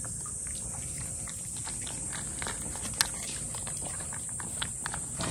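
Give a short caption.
Cats eating: a scatter of small crunches and clicks as they chew dry kibble and lap at wet food and cat milk, over a steady high hiss.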